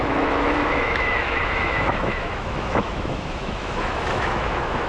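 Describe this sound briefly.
Steady wind rushing over the microphone while riding an electric scooter through city streets, with road and traffic noise underneath.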